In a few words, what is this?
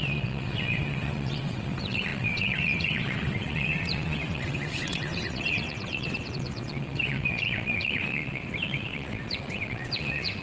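birds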